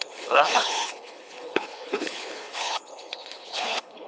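A man's short "ah", then faint scattered clicks and rustles of the camera being handled while it is zoomed out and refocused.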